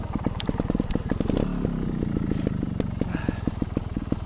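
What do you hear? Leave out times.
Trials motorcycle running at low revs as it rolls over rough grass, with frequent irregular clicks and knocks over the engine's low hum.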